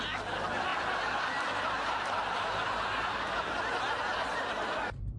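Studio audience laughter from a sitcom laugh track, swelling up and cutting off abruptly about four and a half seconds in.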